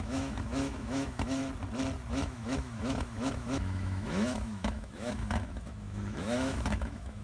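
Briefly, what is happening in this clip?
McLaren 600LT's twin-turbocharged V8 engine being revved in repeated throttle blips, each rev rising and dropping back.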